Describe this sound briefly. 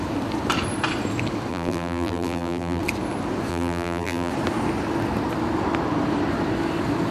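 City street ambience with road traffic on wet streets: a steady wash of vehicle noise.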